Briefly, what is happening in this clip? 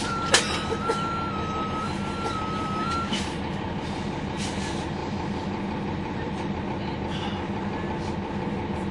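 Cummins ISL9 diesel engine of a 2011 NABI 40-foot transit bus running steadily, heard from on board.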